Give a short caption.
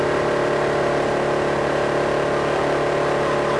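Drum wood chipper running steadily at speed, a loud even hum with several held tones.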